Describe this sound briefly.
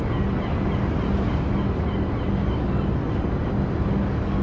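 Boat engine running steadily with a low, pulsing drone, mixed with wind on the microphone and the rush of water.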